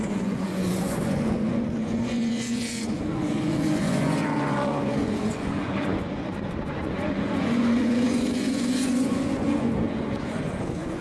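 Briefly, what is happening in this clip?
Several sports and GT race car engines running hard at racing speed, their overlapping notes rising and falling in pitch as the cars accelerate, shift, and pass.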